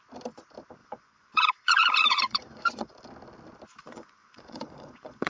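Small screwdriver driving screws into a laptop's bottom case: scattered light clicks and scrapes, with a brief high squeak about one and a half seconds in, the loudest sound in the stretch.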